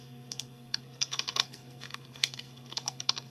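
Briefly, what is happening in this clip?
Computer keyboard typing in scattered bursts of keystrokes.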